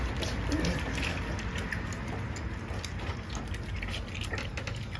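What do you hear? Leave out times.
Blue Dutch Shepherd puppies lapping and slurping milk from a foil pan: faint, irregular small wet clicks and patters.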